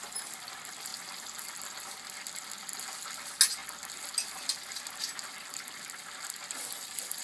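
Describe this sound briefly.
Hot oil sizzling and crackling steadily in a turkey-fryer pot, with a whole turkey just lifted out and hanging above it.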